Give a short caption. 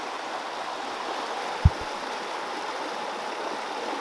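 Mountain stream running steadily over rocks and a small riffle.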